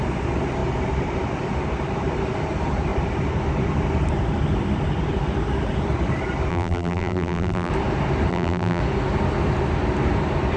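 Jet airliner engines rumbling steadily across an airfield, with a faint steady whine, growing slightly louder toward the end.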